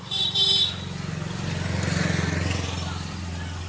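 A motorcycle passing by on the road, its engine growing louder to a peak midway and then easing off, with a brief high-pitched horn toot near the start.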